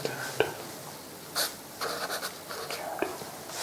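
Pen writing on paper, a few short faint scratching strokes as symbols are written out.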